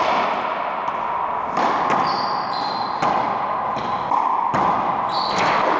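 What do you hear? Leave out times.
Racquetball play in an enclosed court: the ball cracks off racquets and smacks the walls and floor at irregular intervals, each hit echoing around the court.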